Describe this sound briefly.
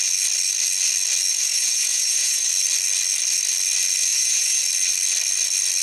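Electric angle grinder with a cut-off disc cutting down a steel bolt on a wheel hub assembly, shortening it so it won't stick out past the bearing.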